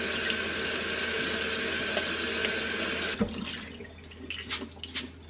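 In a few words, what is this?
kitchen faucet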